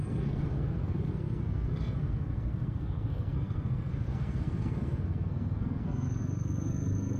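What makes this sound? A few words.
motorcycle engine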